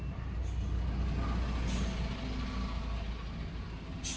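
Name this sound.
truck engine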